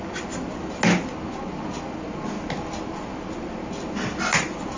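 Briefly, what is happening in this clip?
Fingernails picking at the sealed end flap of a small cardboard earbuds box: about seven sharp clicks and ticks, irregularly spaced, with quiet stretches between.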